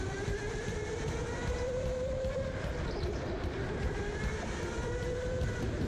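Go-kart engine revving, its pitch climbing for a couple of seconds, dropping off, then climbing and falling again as the throttle opens and closes, over a heavy low rumble.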